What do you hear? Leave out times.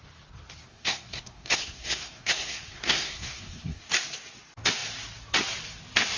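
Dense leafy brush being handled.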